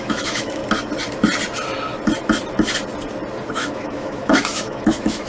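Wooden pencil writing on graph paper: quiet scratching strokes and short taps of the lead, irregular as letters and lines are drawn.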